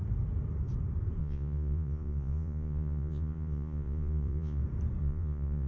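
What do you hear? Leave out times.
Steady low rumble of wind buffeting the microphone, with a few faint ticks above it.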